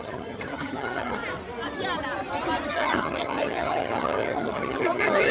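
Crowd of people talking and shouting over one another, with louder, higher-pitched shouts near the end.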